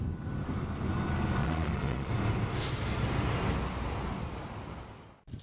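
A heavy vehicle, like a truck or bus, rumbling past: louder in the middle, with a hiss about two and a half seconds in, then fading away.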